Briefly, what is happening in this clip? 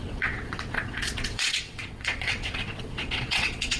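Kitchen shears snipping and cracking through crab-leg shell: a series of sharp crunches and clicks.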